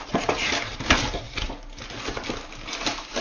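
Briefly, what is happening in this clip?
Cardboard 2020 Panini Select NFL trading-card box handled and opened by hand, its packs slid out: faint scattered rustling, scraping and crinkling of cardboard and pack wrappers.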